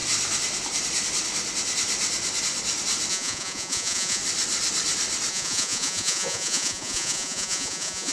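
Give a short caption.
Dry sand being sifted in a brass test sieve shaken by hand over a steel tray: a faint steady hiss of grains shifting and falling through the mesh.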